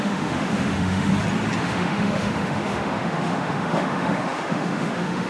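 Street traffic: a car's engine and tyres as it drives slowly past at close range, over a steady low hum of surrounding traffic.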